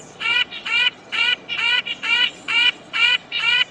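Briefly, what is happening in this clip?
Red-breasted nuthatch calling.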